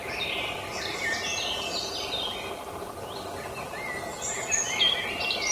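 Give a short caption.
Several songbirds singing and calling over one another, with chirps, warbles and fast trills, over a steady low background hum.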